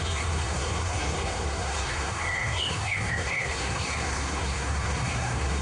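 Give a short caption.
Birds chirping and trilling over a low rumble.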